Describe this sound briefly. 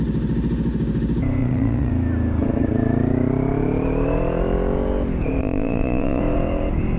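Kawasaki Ninja 400 parallel-twin engine running under way, its note rising and falling with the throttle.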